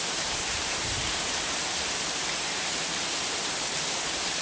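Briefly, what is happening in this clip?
Heavy tropical-storm rain pouring down steadily on trees and a wooden fence, an even, unbroken hiss of downpour.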